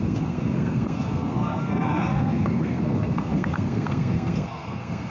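Wind rumbling on an outdoor microphone, with a faint distant voice briefly about halfway through.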